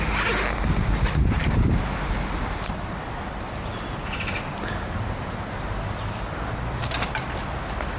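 A jacket zipper pulled open about half a second in, followed by a couple of dull thumps. Then faint outdoor background, with a few light footsteps near the end.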